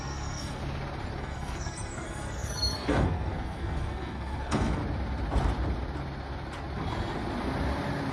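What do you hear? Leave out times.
Engine of a New Way Mammoth front-loading garbage truck running steadily as the truck pulls in and stops.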